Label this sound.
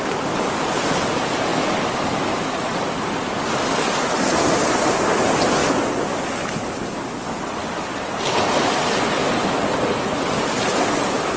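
ocean waves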